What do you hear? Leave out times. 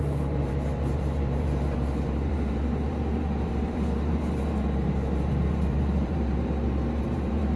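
A steady low machine hum with several fixed tones, like a fan or motor running, with a few faint clicks scattered through it.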